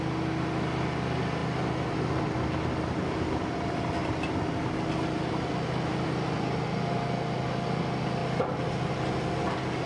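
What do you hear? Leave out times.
Compact excavator engine running steadily as the machine tracks off a trailer and across a concrete floor.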